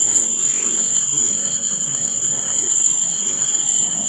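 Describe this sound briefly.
Night insects chirring in a continuous, high-pitched chorus at two pitches.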